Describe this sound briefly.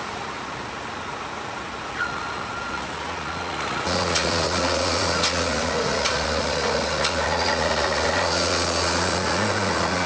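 Diesel engines of heavy crawler machines running steadily.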